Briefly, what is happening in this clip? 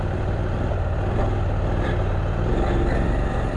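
KTM 790 Adventure's parallel-twin engine running at low revs on rough off-road ground.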